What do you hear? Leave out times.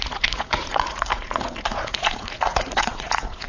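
Labrador retriever chewing raw duck close to the microphone: a dense, unbroken run of wet crunching clicks as it works the meat in its jaws.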